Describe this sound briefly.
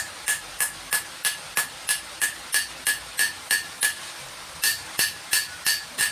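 Hand hammer forging a red-hot high-carbon steel knife blade on an anvil.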